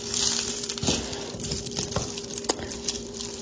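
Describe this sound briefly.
Beaded bracelets and necklaces being handled and pulled apart on a cloth-covered table: soft rustling with scattered light clicks of stone beads, over a faint steady hum.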